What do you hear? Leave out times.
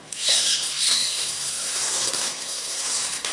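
Gas cutting torch hissing steadily as its flame works on a steel frame, with several brief, louder high-pitched bursts.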